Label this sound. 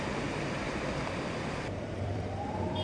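siren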